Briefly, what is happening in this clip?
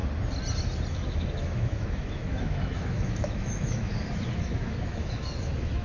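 Outdoor pond-side ambience: birds chirping in short, high, scattered notes over a steady low rumble.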